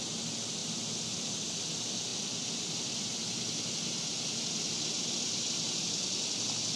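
Steady high-pitched hiss with a faint low hum beneath, slowly getting a little louder; no distinct events.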